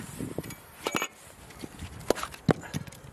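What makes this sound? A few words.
handsaw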